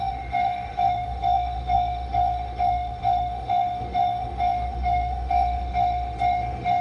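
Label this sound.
crossing alarm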